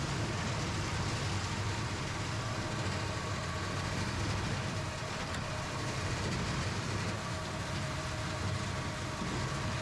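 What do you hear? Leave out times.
Farm tractor engine running steadily and loudly, with a deep, even engine note and a faint whine above it.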